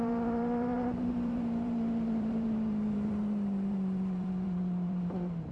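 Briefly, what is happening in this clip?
Benelli TNT 600i inline-four engine through dual SC Project slip-on exhausts, heard from the rider's seat while riding.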